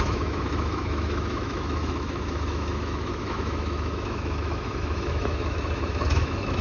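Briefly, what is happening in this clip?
Diesel tractor engines running as a Sonalika tractor pulls on a tow rope to free a Swaraj 855 stuck in deep paddy-field mud. The engines run steadily.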